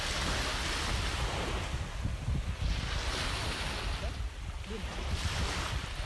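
Wind buffeting the microphone with a heavy rumble, over sea surf washing on shore rocks, the hiss of the water rising and falling a few times.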